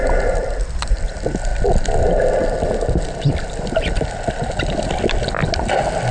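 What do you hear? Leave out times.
Muffled underwater water noise from a camera held under the surface: gurgling and sloshing.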